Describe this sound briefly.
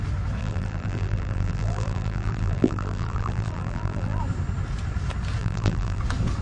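Voices talking nearby over a steady low rumble.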